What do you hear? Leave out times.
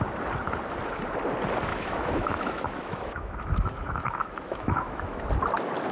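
Running river water with wind rumbling on the microphone.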